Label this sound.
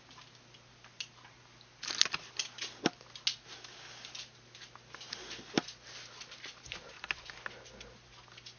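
clicks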